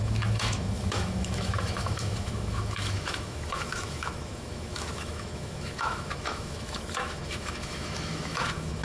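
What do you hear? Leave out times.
Plastic fuel pump housing parts from a 2013 Suzuki GSX-R600 being handled and fitted together on a metal workbench: scattered irregular clicks and taps.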